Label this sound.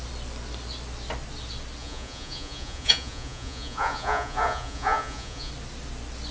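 dog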